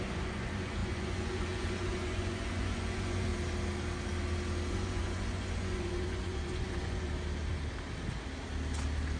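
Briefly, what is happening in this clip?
A motor running steadily with a low, even hum, over light outdoor hiss.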